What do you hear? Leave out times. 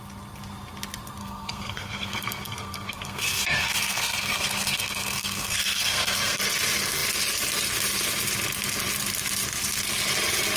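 Idli batter sizzling in hot oil as it is spooned into the wells of a kuzhi paniyaram pan.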